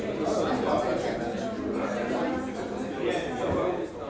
weinhaus sittl zum goldenen pelikan
wien, October 2009